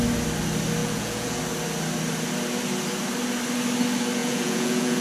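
Steady machine hum with a low, even tone over a soft hiss, unchanging throughout. The hands working the repair applicator make no clear sound.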